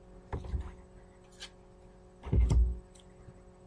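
Handling noises from a trading card in a hard plastic holder being picked up and moved: a few short clicks and rustles, with one louder knock and rustle about two and a half seconds in.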